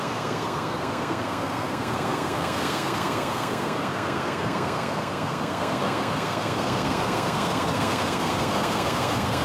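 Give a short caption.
Heavy ocean surf breaking on a rock shelf and whitewater pouring across and off the rocks.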